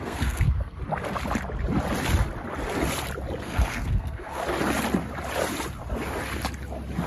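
Rubber boots wading through shallow floodwater and wet grass, a splash and swish with each stride, about one step a second.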